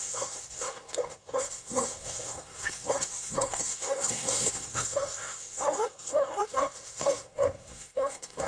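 Young German shepherd-type dog whining in short, repeated high yelps, about two a second, some sliding up and down in pitch, as it lunges on its lead, excited for a ball.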